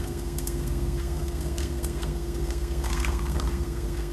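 A person sipping a freshly made cocktail over ice, with small irregular clicks and clinks, over a steady low hum.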